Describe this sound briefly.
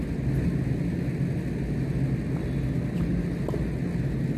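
A steady low rumble with a faint sharp pop here and there: tennis balls struck by racquets during a doubles rally.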